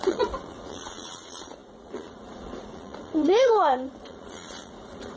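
A child's brief high vocal squeal that rises and falls in pitch, about three and a half seconds in, after a few short murmured vocal sounds.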